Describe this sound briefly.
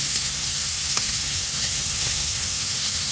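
Steaks sizzling as they sear in a hot nonstick frying pan, with a steady hiss.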